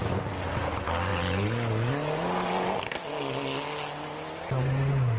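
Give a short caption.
Rally car engines at high revs, the pitch climbing hard and dropping several times as the drivers accelerate and lift off, with tyres skidding on the dirt as the cars slide past.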